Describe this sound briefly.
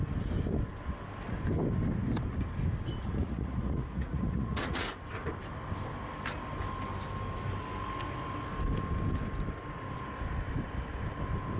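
Steady drone of rooftop machinery: a constant high whine over a low hum.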